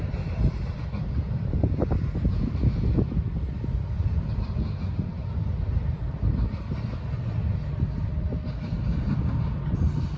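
Double-stacked container cars of a freight train rolling past: a steady low rumble of steel wheels on rail with occasional clicks.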